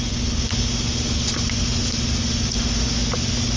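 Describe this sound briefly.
Steady low hum of background machine or room noise, with a few faint light clicks scattered through.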